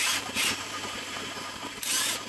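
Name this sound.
scraping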